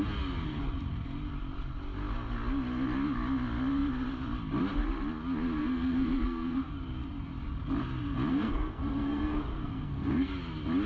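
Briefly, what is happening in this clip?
Dirt bike engine heard from on board, revving hard and easing off over and over, its pitch climbing and dropping with every throttle change and gear shift as it is ridden around a motocross track.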